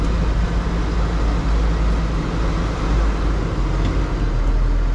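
Deutz tractor's diesel engine running steadily, heard from inside the cab as the tractor creeps forward across the field.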